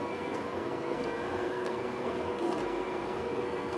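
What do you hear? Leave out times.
MendelMax 3D printer running a print: its stepper motors whine in several steady tones as the print head traces the first layers, some tones dropping out and returning as the moves change.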